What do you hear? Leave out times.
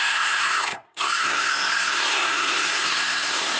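Jigsaw cutting a square hole through the van's sheet-metal roof: loud sawing with the motor's whine.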